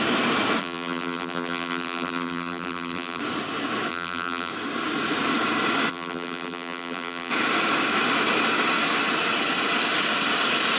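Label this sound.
helicopter engine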